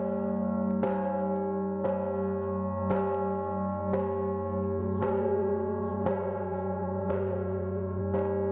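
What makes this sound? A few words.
church bell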